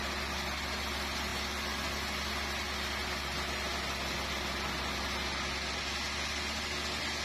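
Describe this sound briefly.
A large band saw mill running steadily as its blade cuts through a trembesi (rain tree) log: an even, continuous saw and machinery noise with a low motor hum under it.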